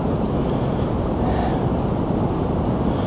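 Steady wind rumble on the microphone, with a couple of faint soft rustles.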